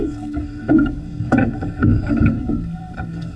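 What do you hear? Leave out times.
Small fiberglass boat rocking on choppy water, with irregular knocks and thumps as the water slaps the hull, over a steady low hum.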